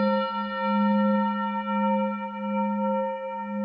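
A struck metal chime rings on steadily: a strong low hum with several fainter, higher overtones above it, wavering gently in loudness.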